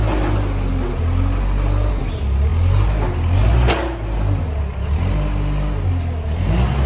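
Weidemann compact loader's diesel engine running and revving up and down as the loader drives and works its grab fork, with one sharp knock about three and a half seconds in.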